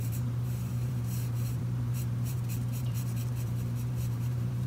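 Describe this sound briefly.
Pencil scratching on paper in runs of short quick strokes as lines are drawn and hatched, over a steady low hum.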